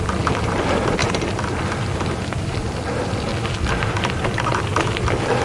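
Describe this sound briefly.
Bicycle tyres rolling over a loose gravel track.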